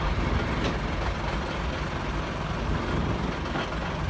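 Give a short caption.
Diesel engines of a Class 121 'bubble car' railcar, heard from aboard.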